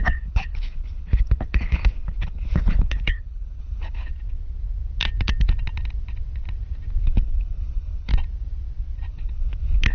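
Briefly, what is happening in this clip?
Irregular knocks, clicks and scrapes close to the microphone over a steady low rumble: contact or handling noise on the camera, some clicks with a brief ringing.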